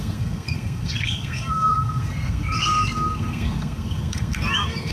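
Birds chirping and calling, including two short level whistled notes about two and three seconds in, over a steady low background rumble.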